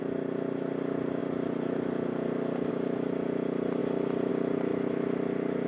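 Motorcycle engine running steadily at cruising speed, with wind and road noise over it.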